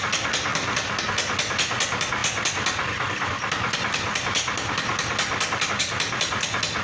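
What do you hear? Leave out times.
Small power forging hammer running steadily, its ram knocking in a rapid, even rhythm as it forges a red-hot axe head. Later, hand-hammer blows on the axe head on an anvil mix in over the machine's constant running.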